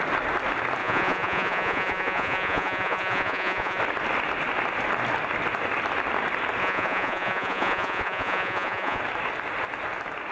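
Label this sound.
audience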